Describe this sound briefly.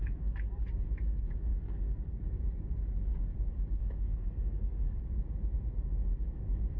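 Cabin noise of an Airbus A319 rolling on the runway after landing: a steady low rumble from the engines and wheels.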